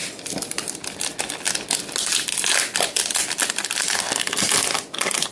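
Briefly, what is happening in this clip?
A Pokémon TCG Shining Fates booster pack's foil wrapper crinkling and tearing as it is ripped open, a dense, irregular run of sharp crackles.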